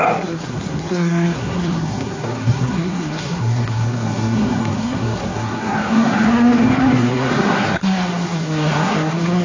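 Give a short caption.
Small front-wheel-drive rally cars, Peugeot 106s among them, driven hard past the camera: engines revving high, pitch climbing and dropping again and again through gear changes and lifts, over steady tyre noise.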